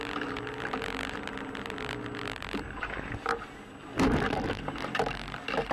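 Car driving, heard from inside the cabin on a dashcam: a steady running hum with scattered clicks and scrapes, and a single loud thump about three and a half seconds in.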